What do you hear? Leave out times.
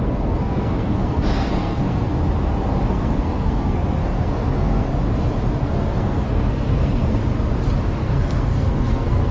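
Underground metro platform ambience: a steady low rumble throughout.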